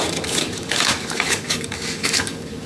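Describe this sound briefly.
A folded paper slip being unfolded and crinkling in the hands.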